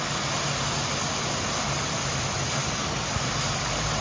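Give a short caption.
Road traffic passing.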